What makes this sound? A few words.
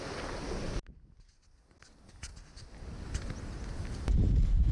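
stream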